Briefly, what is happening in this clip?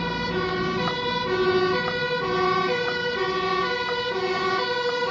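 Fire engine's two-tone siren sounding continuously, alternating between a high and a low note.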